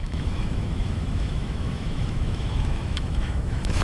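Wind buffeting the microphone, a steady low rumble, with a couple of faint clicks near the end.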